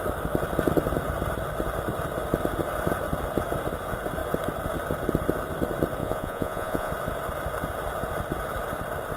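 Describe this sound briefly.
Tandoori chai frothing and sizzling in a heated clay kulhad: a dense crackle of popping bubbles that slowly dies down.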